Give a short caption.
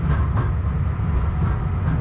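KTM-19 (71-619KT) tram running, heard from inside the car: a steady low rumble of wheels on rails with a faint motor whine.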